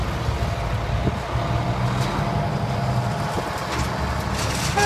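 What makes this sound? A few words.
truck engine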